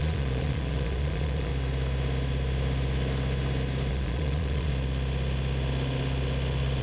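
A sailing yacht's inboard diesel engine running at a steady speed, a constant low drone heard from inside the cabin below deck.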